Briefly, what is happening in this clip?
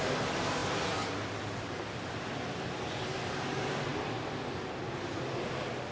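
The V8 engines of IMCA Modified dirt-track race cars running hard as the field laps the oval.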